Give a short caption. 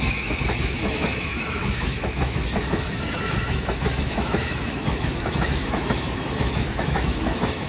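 Electric commuter train departing and accelerating past.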